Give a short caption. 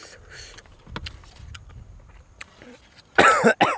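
Small clicks and crackles of a roast duck being pulled apart by hand.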